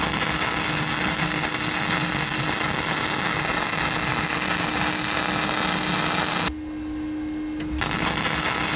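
Flux-core MIG welding arc from a Vevor MIG-200D3 on thin sheet steel: a steady sizzle that stops for about a second after seven seconds, then strikes up again. A steady low hum carries on through the pause.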